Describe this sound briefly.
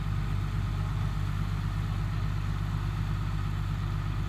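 Heavy construction machine's diesel engine running steadily, a deep even engine note that hardly changes.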